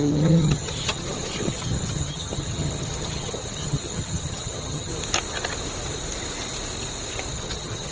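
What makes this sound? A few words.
tiger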